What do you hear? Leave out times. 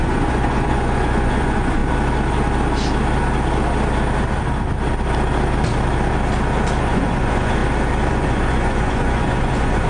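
Heavy truck diesel engine running steadily, a deep even rumble.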